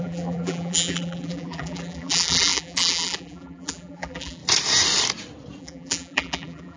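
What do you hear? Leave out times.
Metal parts clinking and knocking as a piston and connecting rod are worked out of an air compressor's cast-iron crankcase.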